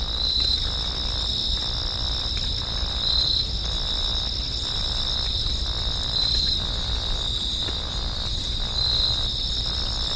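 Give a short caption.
Steady chorus of crickets trilling on two high-pitched bands.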